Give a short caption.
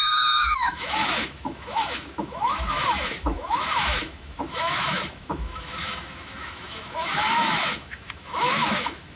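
Drive motors of an R2-D2 replica droid whining up and down in pitch in repeated short runs as it moves while standing upright.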